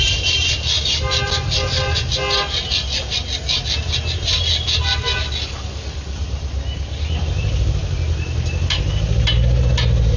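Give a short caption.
Car horns tooting several times in passing street traffic over a steady low rumble, with the sizzle of a bhatura deep-frying in a wok of hot oil.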